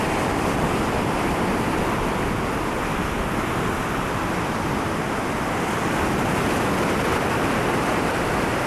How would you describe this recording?
On the shore with some strong wind and breaking waves, freezing cold and no other people around. Binaural recording with Sennheiser Ambeo Smart Headset, flurry wind shield (like regular headphones), iPhone 8 plus, Voice Record Pro.